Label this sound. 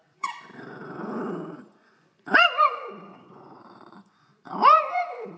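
dog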